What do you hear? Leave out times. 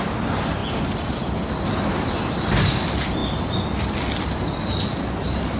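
Small birds chirping and twittering over faint outdoor background noise.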